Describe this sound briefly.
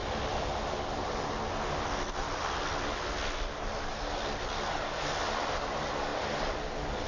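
Fairchild SA-227AT Expediter's twin Garrett TPE331 turboprops running at taxi power: a steady drone with propeller whine.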